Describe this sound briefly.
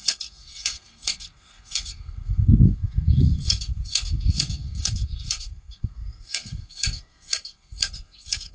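Hand blade shears snipping through sheep's fleece: crisp metallic snips in quick runs of three to six, with short pauses between the runs.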